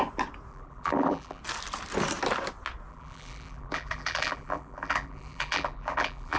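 Small plastic and metal clicks and knocks from hands working at the top of a chainsaw engine with the air filter cover off, as the spark plug boot is pushed back onto the plug; a short scraping rustle comes about one and a half seconds in.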